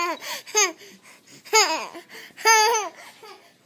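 A baby laughing in high-pitched bursts: a quick run of short laughs at the start, then two longer laughs about two and three seconds in, dying away near the end.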